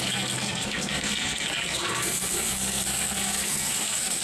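Hot oil sizzling steadily in a pot with bay leaves and cloves. The hiss turns brighter about two seconds in, as sliced onions go into the oil.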